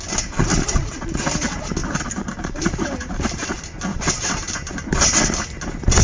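Trampoline mat thumping and rustling as children bounce barefoot on it, with a heavier thump about six seconds in.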